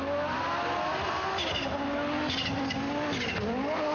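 Audi quattro Group B rally car's turbocharged five-cylinder engine running hard at a high, mostly steady pitch, dipping briefly about three and a half seconds in and then climbing again.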